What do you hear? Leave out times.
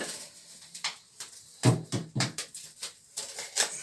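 Plastic cling film crinkling and crackling in irregular spells as it is pulled off the roll, stretched and pressed down over a toilet bowl's rim to seal it airtight, with a few dull handling bumps.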